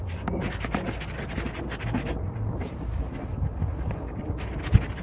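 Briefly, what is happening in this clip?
A strip of leather scraping and rustling against a wooden board as it is handled.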